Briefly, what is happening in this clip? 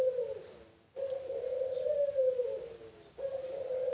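A young puter pelung, a domestic ringneck dove of the long-cooing pelung strain, cooing.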